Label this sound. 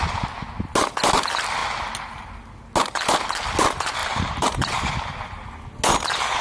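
pistol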